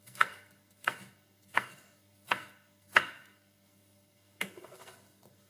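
Chef's knife chopping pear into small cubes on a wooden cutting board: five even strokes, about one every 0.7 s, each a sharp knock of the blade on the wood. A little later comes one more knock with a short rustle as the diced pieces are scooped up.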